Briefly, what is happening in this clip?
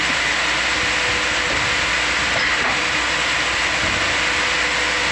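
Steady electrical hum and hiss of control-room equipment, with a few faint clicks scattered through it.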